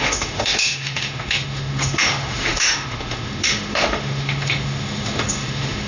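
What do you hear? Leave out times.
Scattered sharp metal clicks and clinks as a dirt bike's rear-wheel hardware is handled to take the wheel off, over a steady low hum.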